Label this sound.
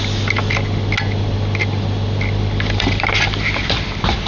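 camera handling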